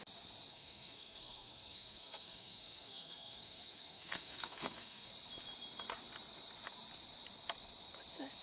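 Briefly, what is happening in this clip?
Rainforest night chorus of crickets and other insects.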